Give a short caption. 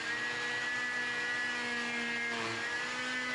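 Oscillating cast saw running steadily as it cuts through a blue fiberglass leg cast, its pitch dipping and rising as the blade meets the cast.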